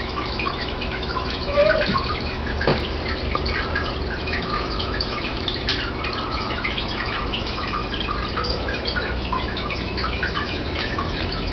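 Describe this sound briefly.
Aquarium water steadily trickling and splashing, with many small irregular drips, over a low steady hum.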